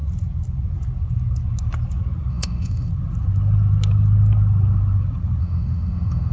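Small clicks and scrabbling as fingers handle a pulled mini blade fuse and a paper towel at the fuse box, with one sharper click a little under three seconds in, over a low steady rumble.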